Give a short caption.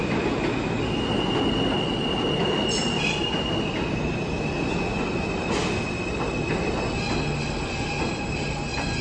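New York City Subway R160 train running on the tracks, a steady heavy rumble of wheels on rail.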